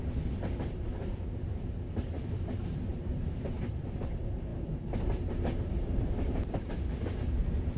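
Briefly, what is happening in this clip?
Passenger train running, heard from inside the carriage: a steady low rumble with irregular clicks and knocks from the wheels on the track.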